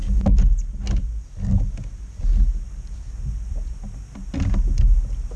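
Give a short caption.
Irregular knocks, bumps and rubbing on a fishing kayak's hull as the paddler shifts and handles gear, carried through the boat-mounted camera over a low rumble.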